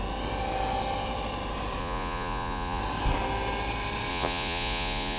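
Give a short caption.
Distant whine of a small RC foam plane's geared HIMAX 2015-4100 brushless electric motor turning a 9x6 propeller in flight.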